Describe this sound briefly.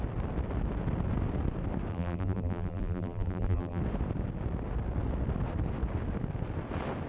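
Steady wind rush buffeting the microphone of a camera on a motorcycle riding at speed.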